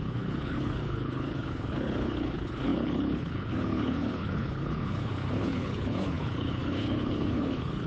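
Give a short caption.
Off-road motorcycle engine running hard under constant throttle changes, the revs rising and falling continually.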